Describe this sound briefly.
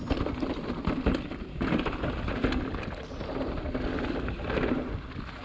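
Mountain bike riding fast down a rocky dirt trail strewn with leaves: a steady rush of tyre and wind noise broken by frequent knocks and rattles as the bike hits rocks and roots.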